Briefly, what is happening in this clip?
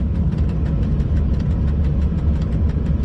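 Steady low rumble of a freight locomotive's cab, with a faint steady tone above it.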